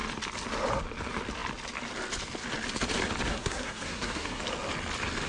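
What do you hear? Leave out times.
Mountain bike riding over rough, rocky singletrack: a steady rush of tyre and wind noise with scattered knocks and rattles from bumps.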